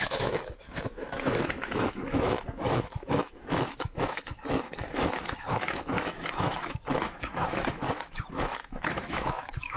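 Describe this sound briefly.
Frozen ice discs being bitten and chewed close to a lapel microphone: a loud, rapid, unbroken run of crisp crunches.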